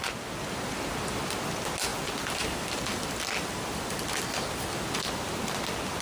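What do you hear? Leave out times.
Plastic Rubik's 3x3 cube, lubricated with Vaseline, clicking and clacking as its layers are turned by hand during a solve. The sharp clicks come in irregular quick runs with short pauses between them.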